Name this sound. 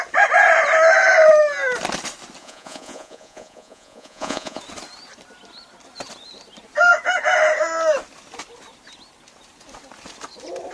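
rooster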